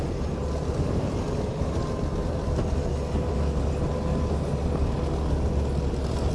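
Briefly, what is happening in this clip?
NSU Kettenkrad half-track motorcycle driving off-road, its Opel four-cylinder petrol engine and drivetrain running under load.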